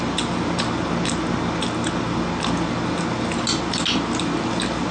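A metal spoon clicking against a soup bowl a few times, with soft eating sounds in between; the clicks come close together about four seconds in.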